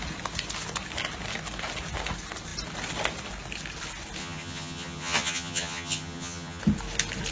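A raccoon eating small pieces of dried fruit: faint scattered clicks and rustles from its paws handling food and picking pieces off a tray, with a slightly louder knock near the end.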